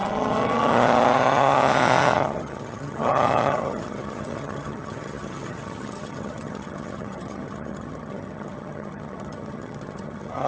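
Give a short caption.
BMW M3 Pickup's 4.0-litre V8 driven hard.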